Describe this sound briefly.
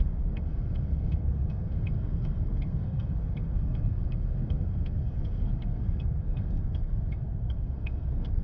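Steady low rumble of a truck driving on snow-covered roads, heard from inside the cab: engine and worn Goodyear all-season tyres.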